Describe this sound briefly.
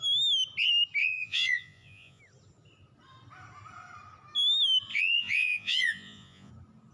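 Oriental magpie-robin singing.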